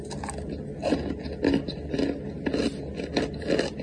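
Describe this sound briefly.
Close-up biting and crunching of chunks of cornstarch: rapid crisp crunches and crackles.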